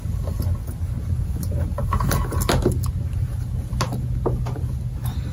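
Hands handling a restored vintage Coach Carnival leather crossbody purse: faint, scattered light taps and clicks from the bag, its strap and brass hardware, with soft rustling of the leather.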